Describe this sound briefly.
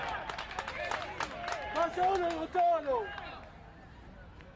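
Men's voices shouting and calling out across a rugby pitch during open play and a tackle, in loud bursts through the whole stretch.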